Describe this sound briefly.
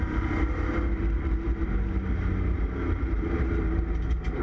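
1989 Ford Taurus SHO's Yamaha-built 3.0-litre V6 under load, heard from inside the stripped race car's cabin. The revs climb and drop again several times as it goes through the gears.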